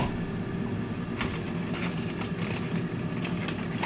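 Aluminium foil crinkling and crackling in irregular bursts as a foil wrap is pulled open by hand, over a steady low hum.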